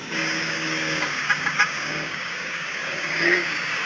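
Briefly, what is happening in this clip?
Off-road pickup trucks, Jeeps and a quad driving past one after another on beach sand, their engines running under a steady hiss.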